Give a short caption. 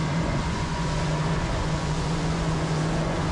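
Outboard motor running at a steady cruising speed, a constant low hum, as a small open boat runs over calm water, with the rush of water from the hull and wake beneath it.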